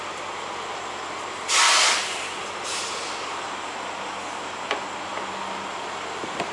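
A semi-truck's air brakes let off a sharp burst of air hiss lasting about half a second, followed by a fainter second puff about a second later. Under it is the steady background noise of idling trucks and wind, with a couple of light clicks near the end.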